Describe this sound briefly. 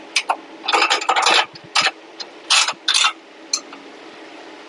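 Metal tools clinking and scraping against a steel Alaskan chainsaw mill frame, in short clusters of sharp clicks: a wrench working the mill's clamp bolts while setting the cut depth.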